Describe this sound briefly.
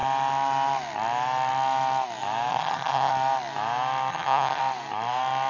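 Chainsaw cutting into a coconut tree trunk.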